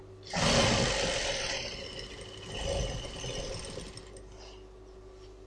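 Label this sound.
sewing machine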